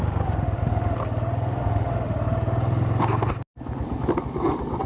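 Motorcycle engine running steadily while riding an off-road track. The sound drops out completely for a moment about three and a half seconds in, then the engine carries on.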